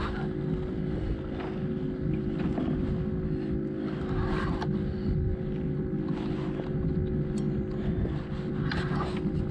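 Steady hum of a boat motor, with light wind on the microphone and scattered rustles and clicks from a rod and reel being worked to bring in a hooked fish.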